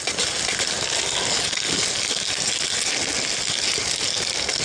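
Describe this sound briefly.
Stir-fry sizzling in a stainless steel pan over a small wood-burning stove.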